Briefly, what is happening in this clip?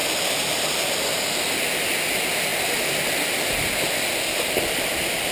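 Steady rush of a waterfall and the creek below it, with a few brief low thumps.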